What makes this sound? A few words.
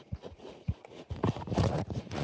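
footsteps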